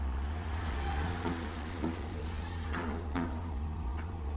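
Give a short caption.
Hitachi EX120 long-arm excavator's diesel engine running steadily as the machine digs, with scattered knocks and clanks from the arm and bucket working in the ditch.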